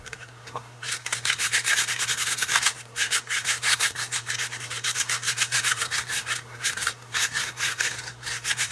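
A magnet rubbed quickly back and forth across a clear plastic CD case, making a rapid scraping rhythm of about five or six strokes a second. It starts about a second in and breaks off briefly once.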